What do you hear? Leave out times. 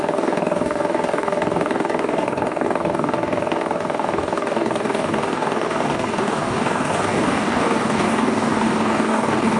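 Żefam electric wood chipper running empty, a steady machine hum with several held tones from its electric motors and drive.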